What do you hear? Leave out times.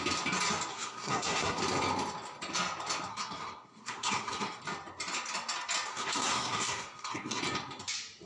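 Metal rattling and clicking in uneven bursts from a satellite dish's metal bracket being worked onto its mounting pole.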